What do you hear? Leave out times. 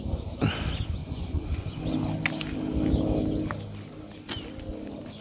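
Wild birds calling and chirping.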